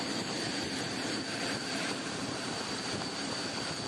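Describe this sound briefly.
TLK passenger train running along the track with a steady rolling rumble.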